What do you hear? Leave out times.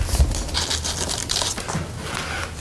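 Kraft paper strip and cardboard being handled: a series of irregular tearing and crinkling paper rustles.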